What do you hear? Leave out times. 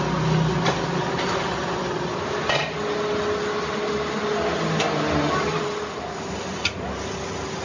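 Metal lathe running with a steady hum while its tool cuts a steel truck wheel nut held in the chuck.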